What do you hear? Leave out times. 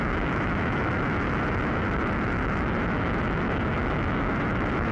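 Mosquito NRG powered hang-glider harness engine and propeller running steadily in flight, mixed with a constant rush of wind.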